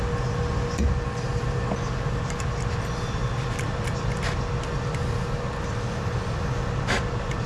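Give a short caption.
Metal hand tools clicking and clinking against a vintage Craftsman chainsaw's clutch as it is worked loose with a spanner and a wrench.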